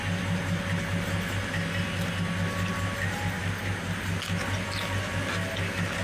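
Close-up eating sounds: wet chewing and squishing of rice and curry mixed by hand, with a sharp crisp bite into a raw cucumber slice a little past halfway. A steady low hum runs underneath.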